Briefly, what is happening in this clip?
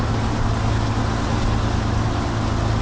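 Tour boat's inboard engine running steadily under way, a constant low drone, with the rush of the wake churning behind the stern.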